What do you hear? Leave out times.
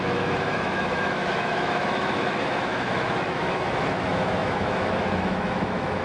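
Class 153 single-car diesel multiple unit approaching the platform.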